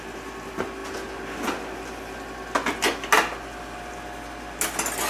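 Scattered light knocks and clicks of kitchen utensils and cookware being handled, a few separate clatters with a small cluster near the end, over a faint steady hum.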